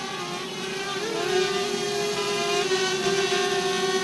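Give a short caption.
Parrot Bebop quadcopter hovering, its four motors and propellers giving a steady whine that wavers slightly in pitch as it holds position.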